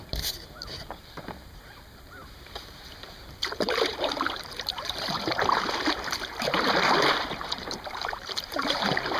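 Kayak paddle strokes swishing and dipping through calm water, starting about three and a half seconds in and repeating roughly once a second, with a single knock near the start.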